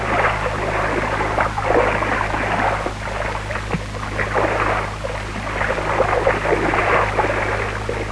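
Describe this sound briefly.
Sheep splashing and churning in a dip bath as they are lowered in and pushed under the wash, an irregular sloshing that swells and fades, over a steady low hum.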